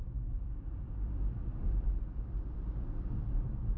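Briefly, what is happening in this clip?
Car driving on a town road: steady engine hum and tyre rumble, with a few short sharp knocks along the way.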